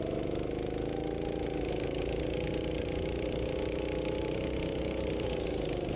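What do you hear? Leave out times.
Go-kart petrol engine running hard. Its pitch repeatedly climbs and drops as the throttle is opened and eased around the track.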